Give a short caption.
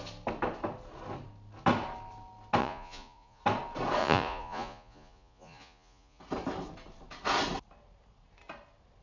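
Heavy steel plate clanking against a steel I-beam and steel table as it is set down and shifted into place.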